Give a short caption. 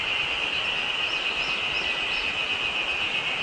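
A chorus of Ezo spring cicadas (Terpnosia nigricosta) calling: a steady, high, rapidly pulsing buzz.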